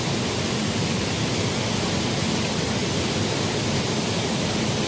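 Small shallow stream flowing over its bed, a steady rushing of water.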